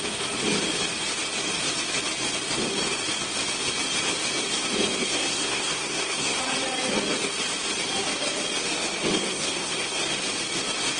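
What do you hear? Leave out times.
Wire nail making machine running steadily, a loud, even mechanical din.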